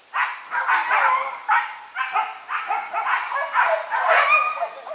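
Hunting dogs barking repeatedly, two to three barks a second, dying away near the end.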